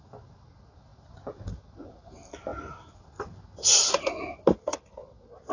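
Scattered handling noises: clicks and knocks, with a short scuffing rustle about three and a half seconds in, as a leather welding glove is pulled on and the MIG welding gun is picked up.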